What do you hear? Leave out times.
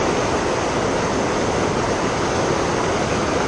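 Steady rushing noise of wind on the microphone mixed with moving water at the edge of a river barrage.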